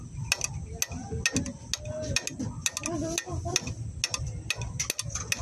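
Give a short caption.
Irregular metallic ticking and clicking over a low mechanical hum from the underside of an Isuzu 10PD1 dump truck as the PTO valve control is pushed in to lower the dump box.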